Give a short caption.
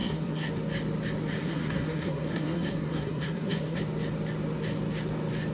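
Colonial General single-edge safety razor with a Feather Pro Guard blade cutting through coarse, lathered stubble.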